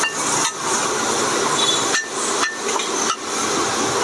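Stir-fried baby clams being scraped and knocked out of a metal frying pan onto a plate: a loud, scratchy metal-on-metal sound in several strokes separated by short breaks.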